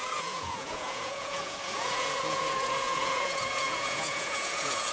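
Radio-controlled monohull racing boats running at full speed, their motors giving a steady high whine over the hiss of the hulls through the water.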